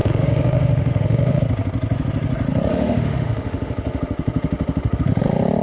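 Motorcycle engine running at low speed with an even firing pulse, revved briefly a little before the end.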